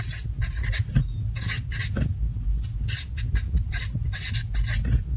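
A felt-tip marker writing on paper: a run of short, faint scratching strokes as the words are written letter by letter.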